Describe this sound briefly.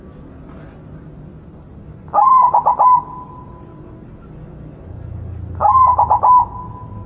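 White zebra dove cooing.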